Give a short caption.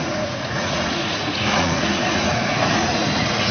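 Off-road trial 4x4 buggy's engine revving up and down again and again under load as it climbs a steep rocky slope.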